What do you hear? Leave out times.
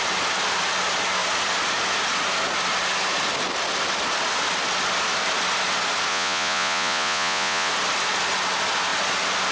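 Kubota ARN460 rice combine harvester running at a steady working pace while cutting rice and crawling on its tracks through a waterlogged paddy. Its diesel engine and machinery give an even drone with a constant low hum.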